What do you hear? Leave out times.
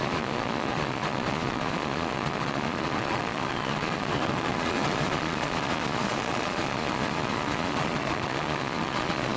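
Fire apparatus diesel engines running steadily to drive their pumps, mixed with the rush of water from hose streams.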